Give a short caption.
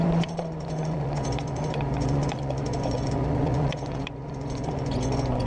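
1948 Willys CJ2A's four-cylinder flathead engine pulling at low speed in a crawl over rock.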